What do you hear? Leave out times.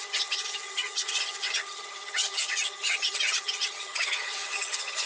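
A wooden box being handled and shifted on a wooden workbench: irregular knocks, taps and rubbing scrapes of wood on wood. Under it runs a steady hum.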